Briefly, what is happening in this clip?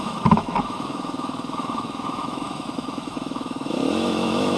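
Husqvarna dirt bike engine under way, its pitch rising and falling again and again as the throttle is opened and eased.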